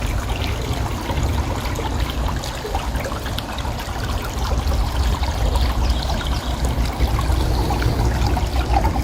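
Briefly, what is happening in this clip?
Shallow creek water trickling and babbling over rocks, soft and steady.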